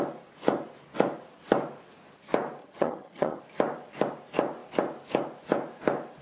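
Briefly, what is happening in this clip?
Chef's knife slicing bell pepper into strips on a plastic cutting board, each cut ending in a sharp knock on the board.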